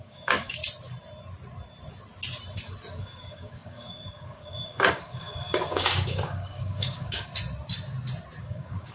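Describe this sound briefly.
Hand tools clinking and tapping against the metal casing and parts of a Hero Splendor Plus engine during assembly.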